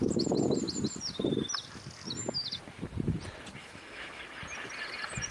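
A small bird chirping in quick runs of short, high notes, once early on and again near the end. Under it, a louder low rumbling noise in the first couple of seconds fades away.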